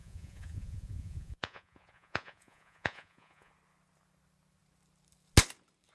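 A shotgun fires twice, about three-quarters of a second apart near the end; these are the loudest sounds. Before them come three fainter single gunshots a little under a second apart, and at the start a low rumbling noise that cuts off abruptly about one and a half seconds in.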